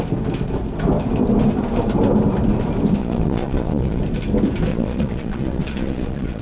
Sound effects > Natural elements and explosions
RAINMetl 32bF Approaching Storm Metal Roof Outdoors
Sound of an approaching storm, rain light to heavy on a metal roof, near and far thunder recorded from the outside so no echo or reverb of the rain on the metal roof recorded with a Zoom H6